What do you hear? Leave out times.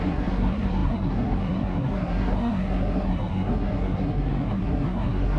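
Sea-Doo GTI jet skis running steadily at low speed, a constant engine hum with no change in pitch, over the wash of water.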